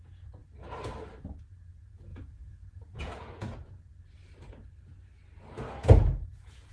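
Clothes rustling and a wooden dresser drawer being worked, then a loud thump about five and a half seconds in as a drawer is pushed shut.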